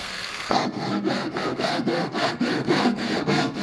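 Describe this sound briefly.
Corded electric jigsaw cutting through a wooden plank, its motor running steadily.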